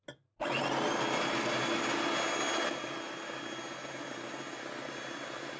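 A click, then an electric hand mixer starts, its motor whining up to speed and whirring steadily as the beaters whip raw eggs in a bowl. A little over one and a half seconds in, the sound drops to a quieter level, and it fades out near the end.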